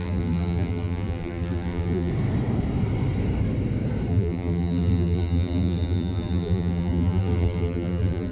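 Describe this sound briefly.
Intermodal freight train's wagons rolling past: a steady rumble of steel wheels on the rails with faint regular clicks.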